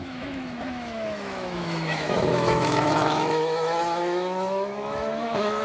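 Ferrari Formula 1 car's 1.6-litre turbocharged V6 passing close: the engine note falls as the car slows into the corner, is loudest about two and a half seconds in, then rises steadily as it accelerates away, with a gear change near the end.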